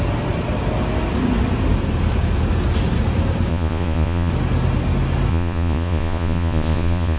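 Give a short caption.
Scania K230UB city bus heard from inside while driving: steady engine and road rumble under the ZF automatic gearbox's loud whine, which rises and falls in pitch as the bus speeds up and slows.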